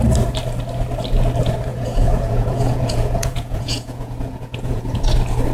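Kitten chewing and tearing at a pot of wheatgrass at close range: irregular small crunching clicks, over a steady low hum.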